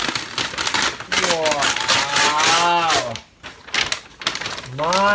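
Thick paper wrapping crinkling and tearing as it is pulled and torn away from a large box, with two long drawn-out groans from the man straining at it, one in the middle and one starting near the end.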